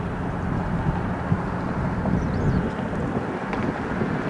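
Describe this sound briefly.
Boat engine running steadily under wind noise on the microphone.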